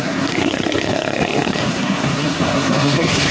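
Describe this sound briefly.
Road traffic sounds from a moving vehicle: a steady engine rumble with passing vehicles swelling up and fading several times.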